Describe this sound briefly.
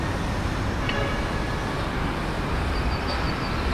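Steady low rumbling background noise.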